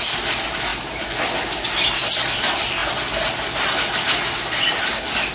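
Irregular rustling and scraping with light clicks and ticks as the folding rollaway bed is handled and unpacked; a few sharper ticks stand out, one about one and a half seconds in.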